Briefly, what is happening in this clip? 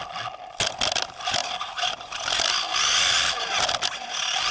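Electric motor and drivetrain whine of a Team Associated B5M 2WD electric RC buggy with a Nosram Comet HD brushless motor racing flat out, the pitch rising and falling again and again with throttle. Sharp knocks and scrapes from jumps, landings and tyres on the clay run through it.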